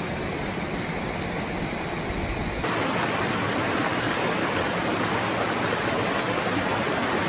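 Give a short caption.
Small mountain stream rushing steadily over rocky cascades and little waterfalls.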